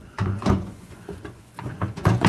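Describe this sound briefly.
Front panel of a front-load washer being handled and fitted onto the cabinet: a series of irregular knocks and bumps as the panel meets the frame.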